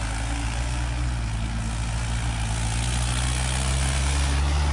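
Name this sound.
tractor engine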